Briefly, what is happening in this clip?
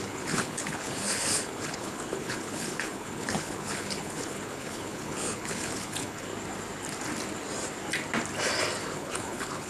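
Close-up eating sounds of a person chewing rice and curry eaten by hand: many short wet clicks and smacks from the mouth.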